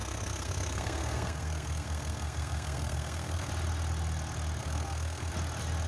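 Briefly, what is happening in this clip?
Diesel engines of a Mahindra Yuvo tractor and a Kubota tractor running hard with a steady low throb, hauling a combine harvester stuck in deep mud.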